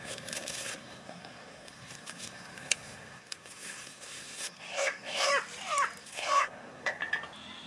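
Dry garlic skins crackling and rustling faintly as cloves are peeled by hand. Around the middle, a bird calls four times in short notes that slide downward.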